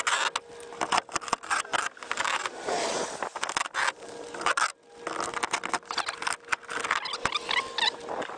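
Hands working at parts under an RV's underbelly: a run of clicks, scrapes and rustling, with a few short squeaks.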